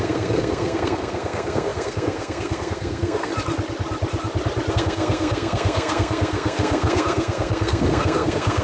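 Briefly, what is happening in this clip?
A vehicle driving along a road, heard as a steady, rapidly pulsing low rumble of engine and road noise.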